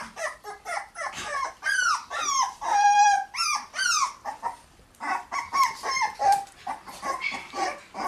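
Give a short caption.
Shiba Inu puppies whining and yelping in many short, high-pitched calls that slide up and down in pitch. They come in bursts.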